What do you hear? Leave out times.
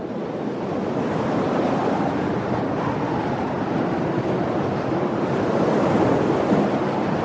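Storm wind and rough sea.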